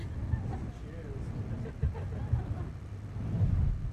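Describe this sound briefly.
Indistinct voices over a steady low rumble.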